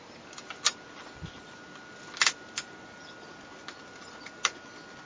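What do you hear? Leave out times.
A few light clicks and taps from handling small parts and fitting a thin plywood control-panel strip into the front of a wooden speaker box.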